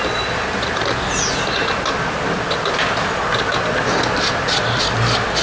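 The point of a screw scratching lines into the hard, dried shell of a calabash (totumo) in short, quick strokes, about two or three a second.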